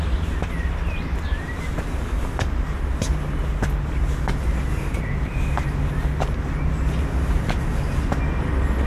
Vallée de la Pétrusse, Luxemburg - climbing up the stairs
climbing up the steep stairs to the upper Luxembourg, from the bottom of Vallée de la Pétrusse. An aircraft is flying over, creating heavy drones in the narrow valley.
(Olympus LS5, Primo EM172)
Luxemburg City, Luxembourg, 5 July 2014